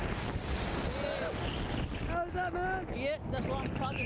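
Strong wind rushing over the camera microphone while descending under an open tandem parachute canopy. Short voiced calls break through in the second half.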